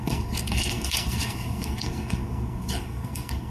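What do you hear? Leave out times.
Trading cards being slid by hand into plastic sleeves: faint rustling with scattered sharp little clicks, a dozen or so spread through, over a low steady hum.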